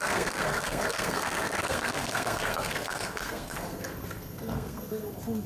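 Audience applauding with a dense patter of claps that dies away about three and a half seconds in, leaving faint voices.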